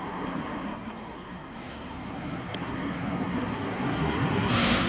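Street traffic with a Scania diesel coach engine, an Irizar i6s, growing steadily louder as it approaches, and a car passing. A rapid rhythmic rustle fills the first second and a half, and a short hiss comes near the end.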